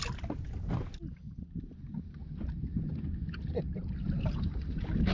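Wind buffeting the microphone and water lapping against an inflatable boat's hull, with scattered light clicks and knocks.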